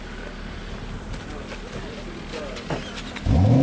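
A car engine comes in loudly near the end, its pitch rising and then easing slowly down as it revs. Before that there is only low background noise with faint voices.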